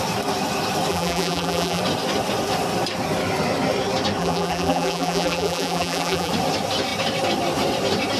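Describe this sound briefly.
Egg sizzling in hot oil in an iron wok over a high-flame gas burner.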